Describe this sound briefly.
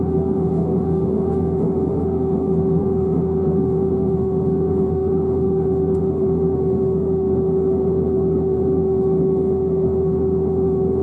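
Cabin noise inside an Airbus A320-214 in flight: the steady hum and rush of its CFM56 turbofan engines and the airflow, with one strong unchanging tone above it.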